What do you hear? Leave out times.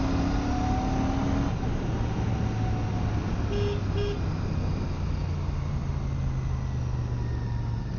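Royal Enfield Super Meteor 650's parallel-twin engine running steadily at cruising speed, its pitch drifting slowly up and down with the throttle.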